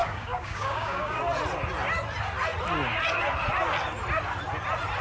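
A pack of boar-hunting dogs yelping and whining together, many short calls overlapping without pause, over a crowd talking.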